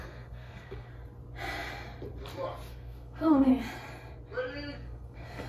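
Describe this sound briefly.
A woman breathing hard and gasping from the exertion of burpees, with short voiced exhalations between breaths.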